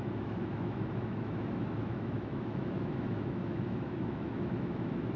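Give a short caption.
Steady, low vehicle rumble with an even level and no distinct events.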